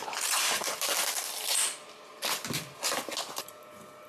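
Plastic salad-chicken pouch crinkling and crackling as the chicken is squeezed out into a glass bowl, for about two seconds. After a short pause come a few briefer bursts of a metal fork shredding the chicken against the glass bowl.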